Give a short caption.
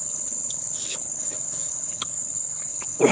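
Steady, high-pitched insect drone, like crickets, that runs without a break.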